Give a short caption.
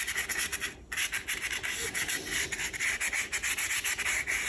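Small paintbrush brushing paint onto cardboard in quick, repeated short strokes.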